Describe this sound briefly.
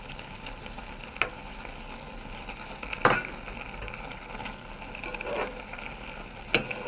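A metal spoon stirring shredded cabbage in a stainless-steel kadai, scraping and clinking against the pan in short clusters. Under it runs a faint steady sizzle as the last of the cooking water dries off.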